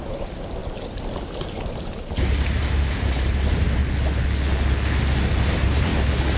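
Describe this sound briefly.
Wind buffeting the microphone over the wash of choppy water.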